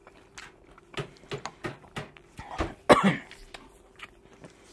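A man coughing in a short burst about three seconds in while eating, amid small clicks of a spoon against a ceramic bowl. A faint steady hum runs underneath.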